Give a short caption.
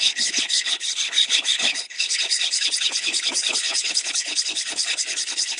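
Steel sword blade being sharpened by hand, a flat abrasive tool scraped along its edge.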